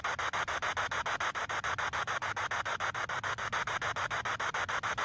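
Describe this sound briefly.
A spirit box sweeping the radio band: a continuous, loud, rapidly chopping burst of radio static.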